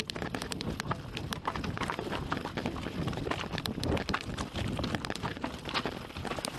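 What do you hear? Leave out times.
YT Industries Capra AL Comp aluminium enduro mountain bike descending a rocky trail fast: a constant irregular rattle and clatter of the tyres and frame over loose stones, with wind noise on the microphone.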